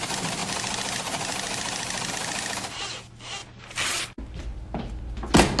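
Teleprinter clattering rapidly as it prints out a message, stopping after about three seconds. After that comes a low steady hum and one sharp knock about five and a half seconds in.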